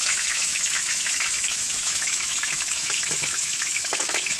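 Pike frying in a pan: a steady sizzle, with a few light clicks of food being handled about three and a half seconds in.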